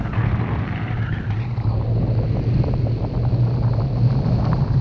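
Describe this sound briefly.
Wind from a paraglider in flight buffeting the camera microphone: a steady, loud rushing rumble.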